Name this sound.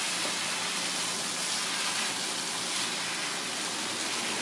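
frying food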